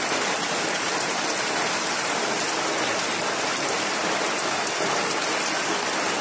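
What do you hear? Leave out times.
Steady rain falling on wet foliage and a pool of muddy floodwater: a dense, even hiss dotted with the hits of single drops.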